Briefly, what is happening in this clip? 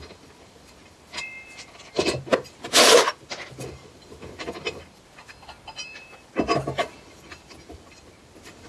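Scattered metallic clicks and scrapes of a four-way cross lug wrench working the lug nuts off a minivan's front wheel.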